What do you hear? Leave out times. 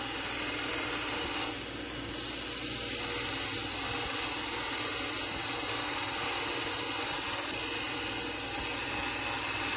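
Bench belt grinder running while a steel knife blank is pressed against the abrasive belt, the steel grinding and throwing sparks as the blade profile is shaped.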